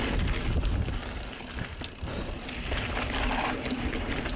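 Santa Cruz Megatower mountain bike descending a dirt singletrack at speed: knobby tyres crunching over loose dirt and gravel, with the bike rattling and clicking over the bumps and wind rumbling on the microphone. About three and a half seconds in there is a brief, louder scrape as the tyres slide in loose dirt.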